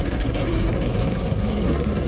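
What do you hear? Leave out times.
Honda CB750 Four Super Sport's four-cylinder engine running while its throttle is blipped, so the revs rise and fall again and again.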